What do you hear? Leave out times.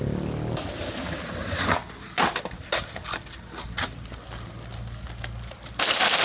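Skateboard on asphalt: a handful of sharp wooden clacks from the board hitting the ground.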